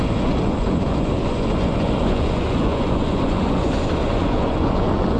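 Steady, loud rushing and rumbling of wind buffeting a GoPro's microphone while riding a road bike at speed.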